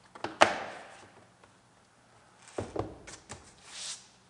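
Plastic door-trim switch panel being pressed and snapped into a car's door panel: a sharp snap-thump a little under half a second in, then a few quicker clicks about two and a half seconds in, with a short rubbing swish near the end.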